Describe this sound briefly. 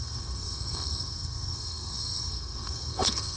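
A golf driver striking a teed ball.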